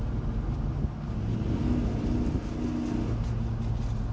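Steady low road rumble and engine drone heard inside the cab of a Chevrolet Avalanche pulling a heavy, overloaded trailer, with a faint engine tone rising above the rumble for about a second and a half in the middle.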